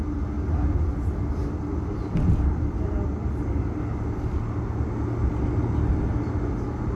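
Calgary CTrain light-rail car running, heard from inside the passenger car as a steady low rumble with a motor hum. A single knock sounds about two seconds in.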